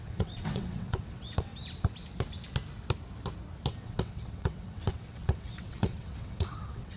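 A football being juggled on the feet, a steady run of light taps of ball against shoe about two and a half times a second, the last ones the loudest.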